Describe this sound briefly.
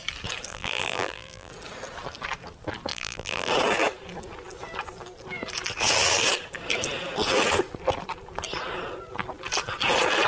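Spicy glass noodles (vermicelli) slurped in loud, close bursts.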